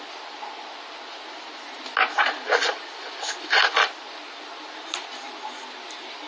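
Several sharp clicks and light taps over a faint steady hiss: a loud one about two seconds in with a few quick follow-ups, a close pair about three and a half seconds in, and a single click a second later.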